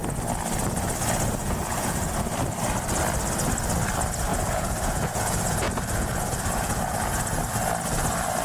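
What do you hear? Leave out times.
Helicopter noise: a steady, fairly quiet rotor and engine sound from a Chinook passing overhead.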